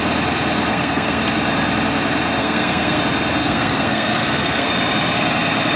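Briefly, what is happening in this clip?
Bucket truck's engine idling steadily, keeping the hydraulics running for the boom, which moves during this time.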